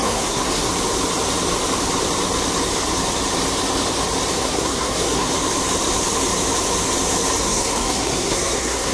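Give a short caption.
Bizon Z056 combine harvester running steadily, engine and threshing machinery under load, while its unloading auger pours grain into a tarp-lined trailer.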